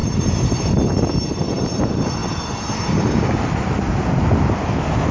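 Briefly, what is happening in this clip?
Loud, steady rumble of nearby traffic.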